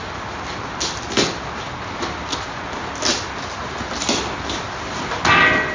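Handling of a fabric gear bag and its shoulder strap: several short rustles and clicks, with one louder, sharper sound near the end.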